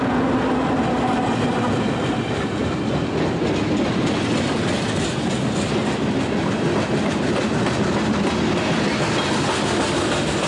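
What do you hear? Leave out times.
Norfolk Southern freight train rolling past: the cars' steel wheels clack over rail joints in a steady, loud rumble.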